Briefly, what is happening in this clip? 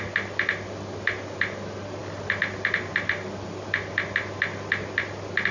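Typing on a smartphone.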